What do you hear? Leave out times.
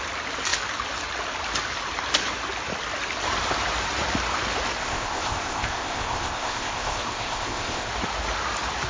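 Shallow rocky stream running with a steady rushing wash of water.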